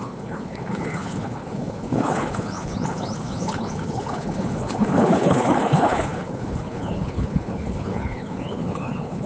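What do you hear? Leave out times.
Water splashing as two wild Sri Lankan elephants jostle while swimming in a lake.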